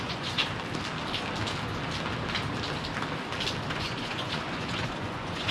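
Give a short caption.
Steady tropical rain, with many sharp drips and splashes of drops landing close by.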